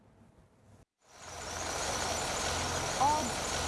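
Outdoor vehicle ambience fades in about a second in: a steady rumble of a truck engine running, with a faint voice.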